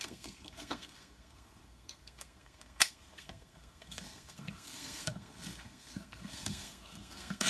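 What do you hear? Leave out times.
A cheap 4.8-volt Harbor Freight electric screwdriver drives a 1/4-inch screw into a block of wood, its small motor and gearbox whirring.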